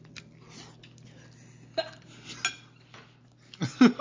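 Metal fork and cutlery clinking against plates and dishes at a dinner table, with a few sharp clinks a little past halfway and a louder cluster of knocks and clatter near the end, over a low steady hum.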